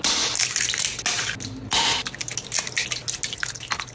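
Raw eggs being cracked one after another against a stainless steel mixing bowl and emptied into it: an uneven run of many short, sharp cracks and taps.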